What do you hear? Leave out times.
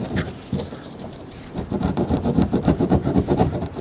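Plastic trim tool scraping leftover double-sided tape and glue residue off a pickup truck's painted door in quick, uneven strokes. The scraping comes in bursts with short pauses between them.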